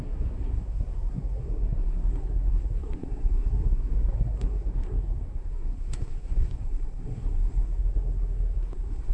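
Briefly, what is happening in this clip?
Car engine and road noise heard from inside the cabin while driving: a steady low rumble whose engine note rises and falls a little.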